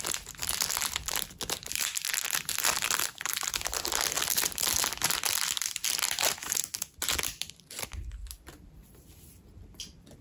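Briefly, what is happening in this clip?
Packaging being torn and crinkled open: a series of tearing and crinkling bursts.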